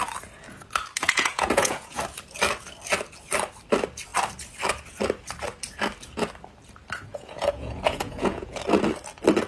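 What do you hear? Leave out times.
Hard clear ice cubes being bitten and chewed close to a lapel microphone.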